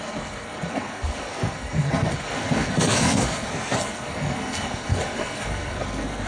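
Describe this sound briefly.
Water splashing and sloshing as elephants struggle in a small lodge pool.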